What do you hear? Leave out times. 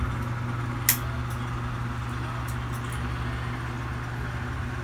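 Steady low hum of room tone.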